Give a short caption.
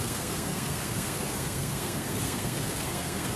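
Fast mountain river rushing through whitewater rapids over boulders, a steady unbroken rush of churning water.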